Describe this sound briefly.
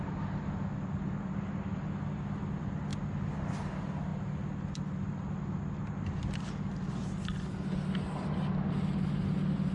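Steady low hum, as of a small motor, with a few light clicks.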